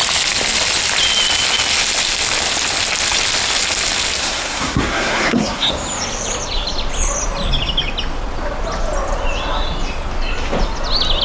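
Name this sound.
frying fish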